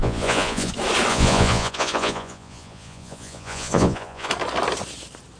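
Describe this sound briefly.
Bags and gear being loaded into a pickup truck bed: irregular rustling and shuffling as the bags are handled, with several sharp thuds as they are set down on the ribbed plastic bed liner.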